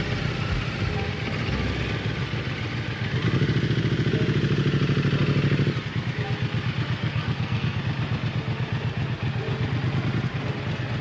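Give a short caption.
Several cruiser motorcycles riding slowly past at low revs, their engines giving a low, pulsing note.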